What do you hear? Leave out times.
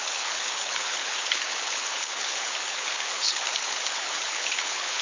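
Thunderstorm rain falling in a steady downpour, a constant hiss dotted with many small sharp drop ticks.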